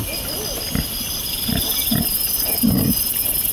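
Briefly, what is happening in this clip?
Short grunts and snuffles from foraging wild boar come at irregular intervals.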